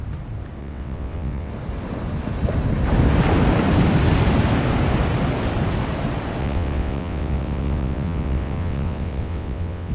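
Ocean surf breaking and washing in, with wind rumbling on the microphone; one wave swells up about two and a half seconds in and slowly fades away.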